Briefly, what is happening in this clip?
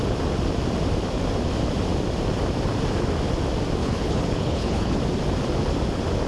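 Steady, loud rushing wind noise on a camera's microphone in flight, deep and even with no breaks.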